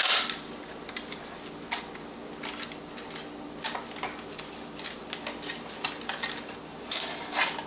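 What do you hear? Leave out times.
Plastic housing parts and wire connectors of an espresso machine being handled and pulled apart: scattered clicks, knocks and rattles.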